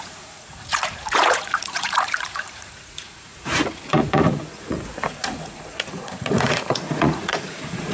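A large hooked fish thrashing and splashing at the water's surface beside a small boat, in several irregular bursts of splashing and sloshing, with a few hollow knocks against the hull.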